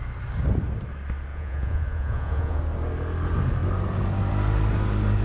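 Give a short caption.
Motor scooter riding along a road: its small engine runs steadily under rushing wind and road noise.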